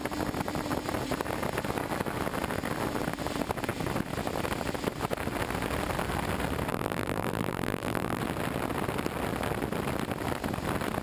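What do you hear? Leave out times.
DJI F550 hexacopter's motors and propellers running steadily in flight, heard from its onboard camera, mixed with wind rushing over the microphone.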